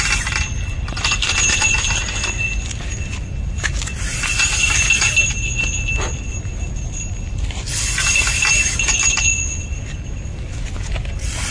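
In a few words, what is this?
bell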